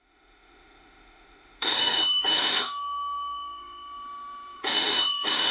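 Western Electric rotary telephone's bell ringing for an incoming call in a double-ring pattern: two short rings about half a second apart starting about two seconds in, the pair repeated about three seconds later, with the bell gongs ringing on after each pair.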